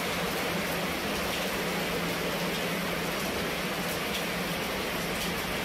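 Steady rain falling on the fabric roof of a canopy tent, with scattered single drops ticking through the even hiss.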